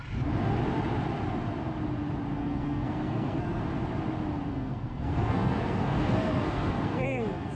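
Ford Expedition V8 engine revved hard twice in gear, each rev climbing and then falling away, while the truck fails to move forward. The automatic transmission is not grabbing, which the owner takes for a failed transmission.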